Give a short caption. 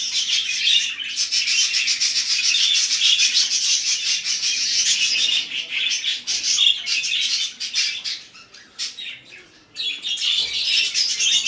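Budgerigars chattering and warbling in a dense, continuous chorus of rapid chirps.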